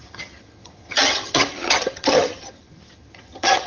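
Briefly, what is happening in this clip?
Hand-lever sheet-metal shrinker clamped in a vise.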